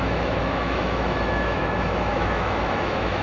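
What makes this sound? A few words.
jet engine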